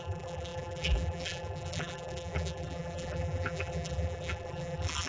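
Small ticks and taps of a hex driver turning a screw into the plastic chassis of a Traxxas Maxx RC truck, with a louder clatter near the end, over a steady low hum.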